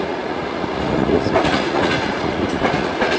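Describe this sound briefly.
Passenger train carriage running, heard from inside the car: a steady rumble with irregular clacks of the wheels over the rail joints.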